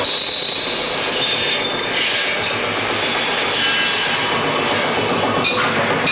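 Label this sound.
hand saw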